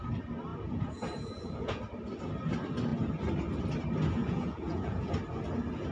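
LHB passenger coaches rolling past close by: a steady rumble of steel wheels on the rails, broken by sharp clicks as the wheels cross rail joints.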